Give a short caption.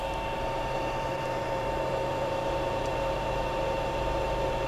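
Steady fan hum with two or three steady whining tones.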